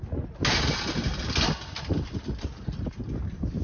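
Wind buffeting the microphone in a steady low rumble, with a loud burst of rushing noise from about half a second in to near two seconds.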